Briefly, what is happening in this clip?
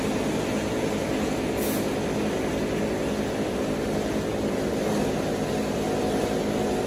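QD-600SA copper wire granulator running steadily: its motors, conveyor and crushing and separating sections give an unchanging mechanical drone with a hum of several steady tones.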